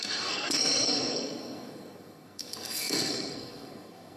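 Small metal change plates being loaded onto a barbell sleeve against a bumper plate. There are a few light clinks, then two sharp metal clanks that ring on briefly, the louder one just under half a second in and the other about two and a half seconds in.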